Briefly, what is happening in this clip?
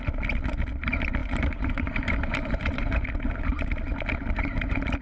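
Small engine of a Redcat Racing RC stadium truck running, heard from on board.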